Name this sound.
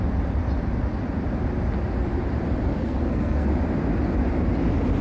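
outdoor ambience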